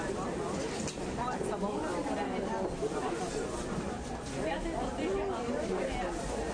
bratislava, market at zilinska street - market atmosphere VII